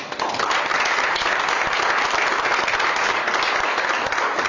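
Audience applauding: many hands clapping together, swelling up within the first half-second and then holding steady.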